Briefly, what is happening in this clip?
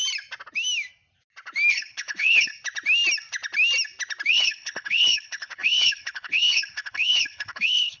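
Grey francolin calling.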